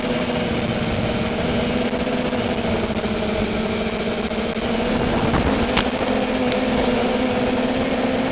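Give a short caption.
Electric motors and 7-inch two-blade propellers of an FPV quadcopter (Avenger 2508 1750kv motors on 4S) running steadily in flight, a constant drone whose pitch wavers slightly with throttle.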